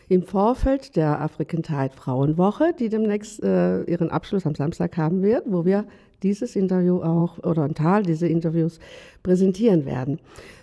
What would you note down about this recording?
we are joining Slavi as she enters the office of Maresa Feldmann in the city hall of Dortmund. Maresa Feldmann represents a city office which promotes parity for women. She introduces herself and discusses with Slavi the importance and responsibilities of her job... "women had to asked their husband if they wanted to take up a job... it's all not so long ago...", the recording was produced during a three weeks media training for women in a series of events at African Tide during the annual celebration of International Women’s Day.